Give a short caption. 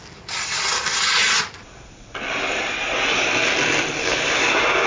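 A knife blade stropped on a leather strop with a short scraping stroke.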